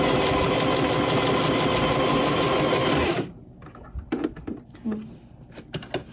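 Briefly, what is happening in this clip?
Electric sewing machine sewing a top stitch in a stop-start way.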